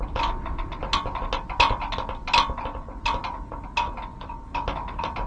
Pilėnų g., Ringaudai, Lithuania - Street light pole Nr.46
Composite 4 contact microphones recording of a street light pole with some loose wires tumbling polyrhythmically inside. During stronger gushes of wind, the pole is vibrating more and the wires inside begin screeching loudly.
Kauno apskritis, Lietuva